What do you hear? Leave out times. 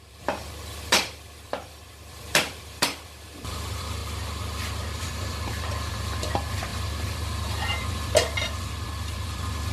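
Cleaver chopping garlic cloves on a wooden cutting board.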